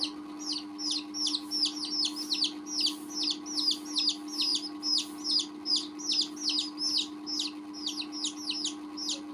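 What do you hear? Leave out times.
Baby chicks peeping continuously.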